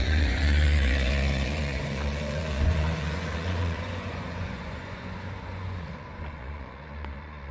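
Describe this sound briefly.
A motor vehicle drives past on the street.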